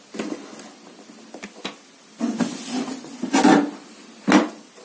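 Cardboard packaging rustling and scraping while a plastic-bodied pressure washer is handled out of its box, with a few knocks; the two loudest come about three and a half and four and a half seconds in.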